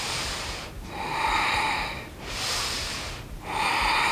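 A woman breathing audibly through the throat while doing a core exercise: four drawn-out breaths, each about a second long, with short pauses between them.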